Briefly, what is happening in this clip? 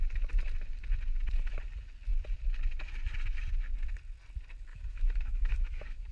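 Mountain bike descending a rough gravel and root trail, heard from a camera mounted on the bike or rider: heavy wind rumble on the microphone, with constant rattling and knocking from the bike over the bumps and tyres on loose gravel.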